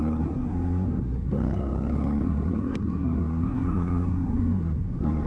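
Harley-Davidson V-Rod's liquid-cooled Revolution V-twin accelerating hard through the gears. The engine note climbs, drops at an upshift about a second in, climbs again, and drops at a second upshift near the end. One sharp click comes a little past halfway.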